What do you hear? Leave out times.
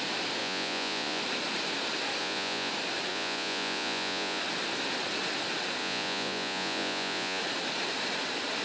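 Iguazu Falls: a steady, loud rush of many large waterfalls plunging into a river gorge.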